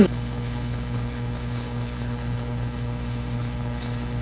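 Steady electrical mains hum. Right at the start there is a short voice sound that falls in pitch.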